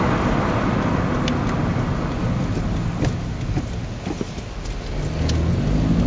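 Engine and road noise heard from inside the cabin of a 2006 Opel Astra Coupe Bertone Edition 2.0-litre as it rounds a bend. The engine eases off, then its note grows louder as the car accelerates about two-thirds of the way in. Light, irregular clicks and rattles come from inside the car.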